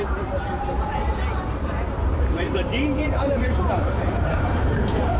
Altstadt, Bremen, Deutschland - bremen, domsheide, tram station
At the tram and busstation Domsheide. The sound of a tram passing by and the conversation of local street people that gather at the street corner.
soundmap d - social ambiences and topographic field recordings